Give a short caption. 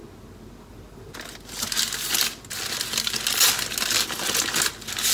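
Thin brown paper wrapping crinkling and crumpling as it is pulled open and scrunched up by hand.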